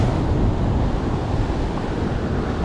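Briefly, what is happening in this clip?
Ocean surf washing and breaking against a rocky cliff shore, mixed with wind buffeting the microphone.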